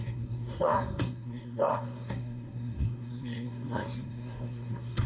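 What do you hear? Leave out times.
A dog barking repeatedly in short barks at uneven intervals.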